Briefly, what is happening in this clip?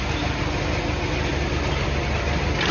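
Volvo compact crawler excavator's diesel engine running steadily as the machine digs soil.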